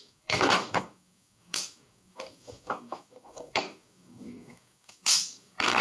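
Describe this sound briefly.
Plastic brush-marker caps being pulled off and pressed back on, with the pens clicking and knocking against each other and the desk: an irregular run of sharp clicks and snaps, a few of them louder.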